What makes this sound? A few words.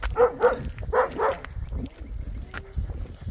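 dog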